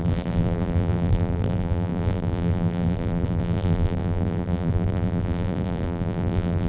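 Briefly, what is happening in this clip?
Steady noise inside a car's cabin while driving through heavy rain on a wet, partly flooded road: engine and tyres on water, with rain on the car.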